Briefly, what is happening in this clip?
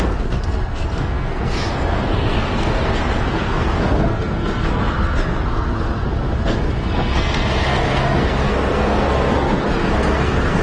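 Wind buffeting a bicycle-mounted GoPro's microphone while riding, a steady low rumble mixed with tyre and road noise.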